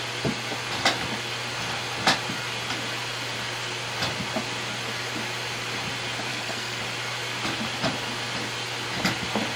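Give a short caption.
Sewer inspection camera being pushed through a sewer pipe.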